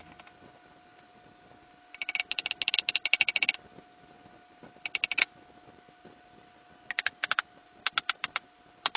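Rapid metallic clicking in several short runs, the longest and loudest a quick string of clicks about one and a half seconds in, followed by shorter bursts spread through the rest, from hand work on a cast-iron transaxle case.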